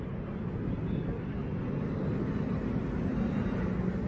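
Steady low rumble of road-vehicle noise from a vehicle in motion.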